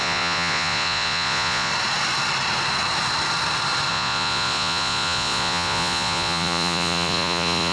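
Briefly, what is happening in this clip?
Aircraft engine running loud and steady: a rushing roar with a high, steady whine held over it.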